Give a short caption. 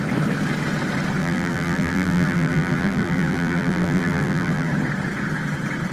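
A vehicle engine running steadily at low speed, a continuous low hum with a band of hiss above it and no sudden changes.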